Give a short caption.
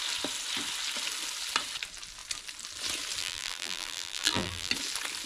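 Food frying and sizzling in a hot pan over a fire while it is stirred, with frequent clicks and scrapes of the utensil against the pan.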